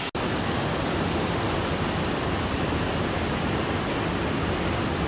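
Steady rush of flowing canyon water, with a brief dropout about a third of a second in.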